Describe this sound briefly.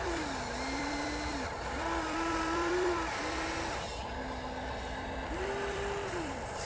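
Electric motors of a Huina RC excavator whining as it digs and swings, the pitch rising and falling with each move of the boom, arm and bucket. A few short crunches of the bucket in dirt and rock.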